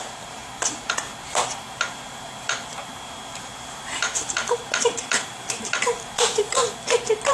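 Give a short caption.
Sharp plastic clicks and taps from a baby's hands working the toys on a baby walker's activity tray.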